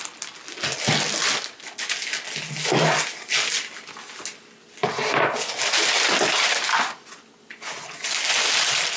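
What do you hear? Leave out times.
Plastic shopping bag and product wrappers crinkling and tearing as purchases are unpacked, in irregular bursts with short pauses.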